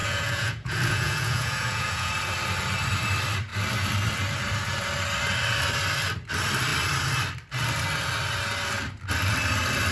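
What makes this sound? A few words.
toy car motor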